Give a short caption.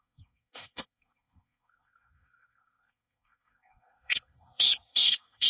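Male black francolin calling.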